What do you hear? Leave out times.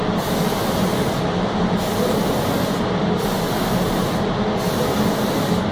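Automatic reciprocating spray gun spraying PU finish.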